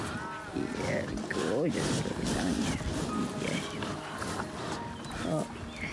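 British Blue cattle at close range, sniffing and breathing around the microphone, with a few short pitched vocal sounds in between.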